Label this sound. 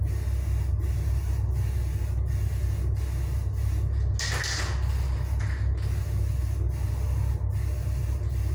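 spray can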